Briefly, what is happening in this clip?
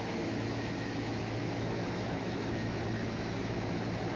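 Mil Mi-17 helicopters running at close range: the twin turboshaft engines whine and the main rotors turn, loud and steady, with a thin high whine held throughout.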